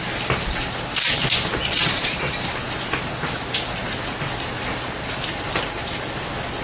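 A red squirrel cracking and nibbling a seed: a scatter of small sharp clicks over a faint hiss, with three louder cracks close together about a second in.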